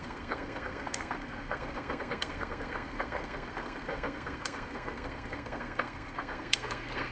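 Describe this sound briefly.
Metal shaper running a finishing pass on steel.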